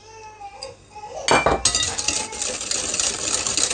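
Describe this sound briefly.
Wire whisk beating a runny egg, sugar and melted-butter batter in a glass bowl.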